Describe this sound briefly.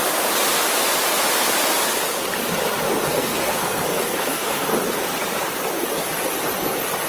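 Rushing water of a forest stream and a small waterfall: a steady, noisy rush that jumps in level and tone several times across the stretch.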